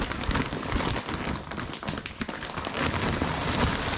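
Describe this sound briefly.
Plastic bags and food packaging being handled: a few light knocks and clicks.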